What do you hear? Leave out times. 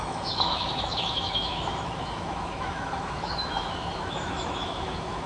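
Lesser spotted woodpecker drumming on a tree.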